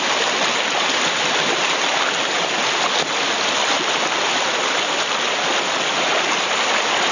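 Fast, shallow stream rushing over rocks: a loud, steady rush of water.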